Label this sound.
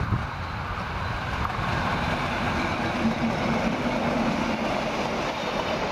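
train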